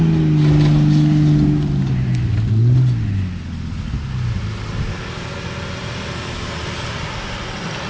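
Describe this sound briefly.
4WD engine working under load as it pulls a boat trailer through soft sand.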